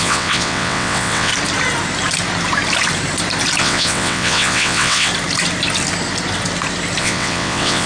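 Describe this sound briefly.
Water splashing and dripping in a metal basin as hands rub and rinse a slab of raw pork.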